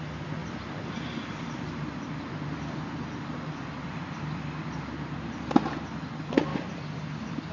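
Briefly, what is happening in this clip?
Tennis serve.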